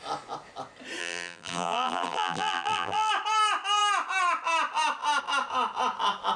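A long, rhythmic villain's laugh, "ha-ha-ha" at about four or five beats a second, from the robed demon figure. A short breathy hiss comes before it, and the laugh starts about one and a half seconds in.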